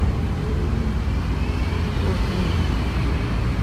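Distant road traffic: a steady low rumble, with a faint whine that rises and falls in pitch in the second half.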